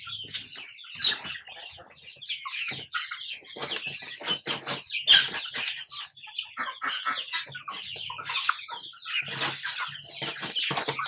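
A small flock of Rhode Island Red hens clucking and calling continuously as they feed, with a brief louder rustle about halfway through.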